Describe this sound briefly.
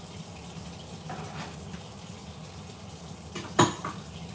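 Kitchen sounds: a steady watery hiss with about a dozen sharp clinks of cookware scattered through it.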